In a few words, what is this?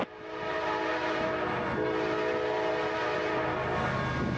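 train horn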